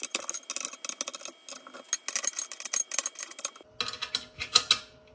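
Allen wrench turning a bolt at the base of a fiber laser's metal column: a quick, uneven run of small metallic clicks and ticks, with one sharper click about four and a half seconds in.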